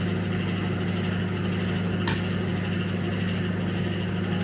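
Steady low electrical hum from a kitchen appliance, with a spoon clinking once against a glass bowl a little over two seconds in.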